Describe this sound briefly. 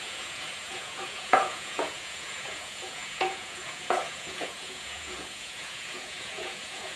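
Onions, carrots and tomatoes frying with a quiet, steady sizzle in a kadai on a gas burner while a spatula stirs them. The spatula knocks and scrapes against the pan at irregular moments.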